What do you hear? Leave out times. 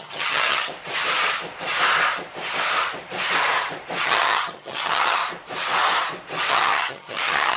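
Steam locomotive working hard with a heavy freight train on a gradient.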